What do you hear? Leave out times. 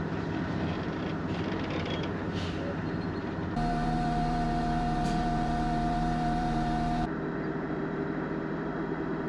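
Engine of a truck-mounted crane running steadily while it lifts a crawler tractor and lowers it onto a truck. Its pitch and loudness jump several times where the footage is cut together.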